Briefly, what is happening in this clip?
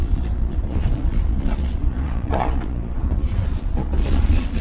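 Handling noises from a polystyrene foam box of welding-powder cups: light rubs and scattered clicks as the cups are handled, the foam lid is closed and the box is lifted, over a steady low hum.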